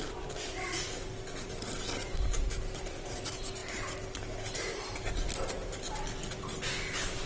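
Pleated paper being bent and creased by hand: dry crinkling and small crackles of the folds, with two dull low bumps from handling.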